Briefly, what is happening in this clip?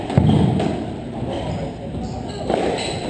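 Squash rally in a hall.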